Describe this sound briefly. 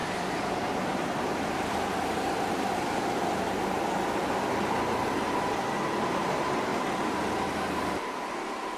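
Racing go-karts lapping an indoor concrete track.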